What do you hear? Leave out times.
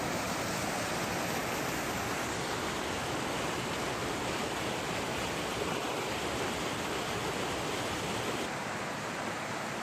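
Waterfall and cascading mountain creek, swollen with rain and snowmelt, rushing steadily.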